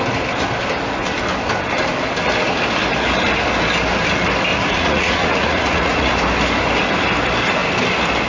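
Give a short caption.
Model railway trains running on the layout's track: a steady rattle and rumble of small wheels on the rails, with a constant high whine.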